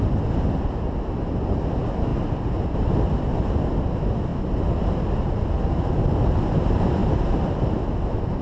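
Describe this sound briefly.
Heavy wind rushing and buffeting over the microphone of a camera moving fast down a longboard descent, with the rumble of the wheels rolling on asphalt underneath.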